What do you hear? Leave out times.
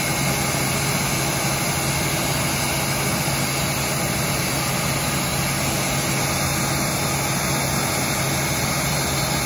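IAE V2500 turbofan of an Airbus A320 idling steadily on the ground with its cowlings open: a constant rushing hum with a steady whine over it. This is the leak-check ground run of a freshly installed replacement engine.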